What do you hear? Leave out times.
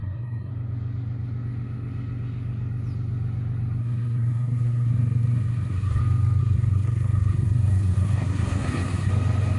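Diesel locomotives of a freight train approaching, their engines' low rumble growing steadily louder with a steady whine above it.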